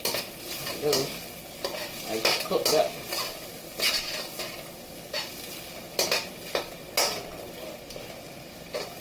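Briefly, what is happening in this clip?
Pork, onions and scallions sizzling in a hot stainless steel wok, stirred with a slotted metal spatula that scrapes and clacks against the pan.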